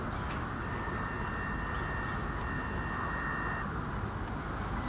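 Steady high-pitched whine from a radio-controlled rock crawler's electric motor and speed controller, straining with the truck held against a rock, stopping about four seconds in. Wind noise on the microphone underneath.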